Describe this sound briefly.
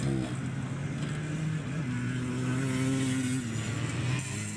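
Classic off-road enduro motorcycles ridden through a ploughed-field section, their engines revving up and down with the throttle, sometimes more than one at once.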